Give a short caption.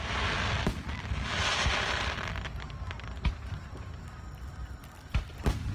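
Aerial fireworks bursting.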